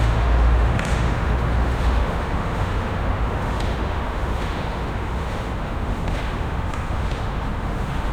abandoned factory, Neukölln, Berlin - walk in empty factory
walk in abandoned CD factory, broken disks all over on the ground, hum of surrounding traffic in the large hall.
(SD702, Audio Technica BP4025)